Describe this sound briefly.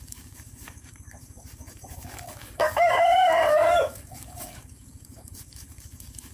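Cooking noise from a pot steaming over a fire.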